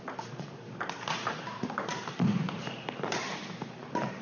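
Badminton rally: a string of sharp racket-on-shuttlecock hits and brief shoe squeaks on the court floor, with one heavier thump about halfway through.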